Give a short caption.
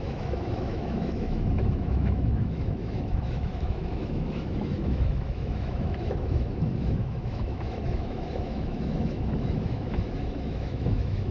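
Wind buffeting the microphone over water sloshing against the boat's hull, a steady rumbling noise.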